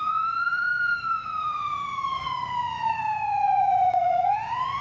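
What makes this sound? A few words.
siren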